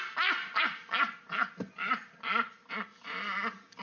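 A woman laughing hard and helplessly: a run of loud, rhythmic cackles, about two or three a second, that grow weaker toward the end.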